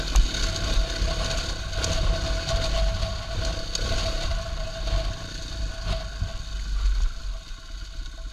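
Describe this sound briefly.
KTM EXC-F 450 single-cylinder four-stroke engine running under way on a rutted grass track, its revs rising and falling, over a heavy low rumble.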